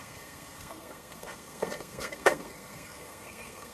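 A few soft scrapes and taps from oil-painting tools working thick paint on the palette and canvas, the loudest a short sharp tap about two and a half seconds in.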